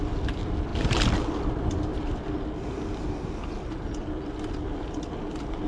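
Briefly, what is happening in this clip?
Riding noise of a bicycle on a paved path: wind rumbling on the handlebar camera's microphone and tyres rolling, with a steady hum and small rattling clicks.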